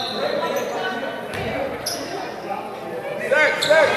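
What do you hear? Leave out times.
Basketball game on a hardwood court in a large gym: a ball bouncing.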